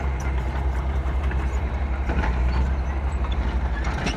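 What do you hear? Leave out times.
Bulldozer's diesel engine running steadily under load.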